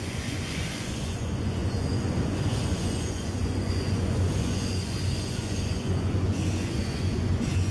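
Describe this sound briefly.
Union Pacific double-stack container cars rolling steadily past on the rails: a continuous loud rumble and rattle of wheels and cars.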